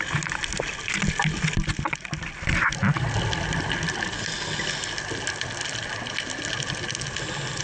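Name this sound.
scuba bubbles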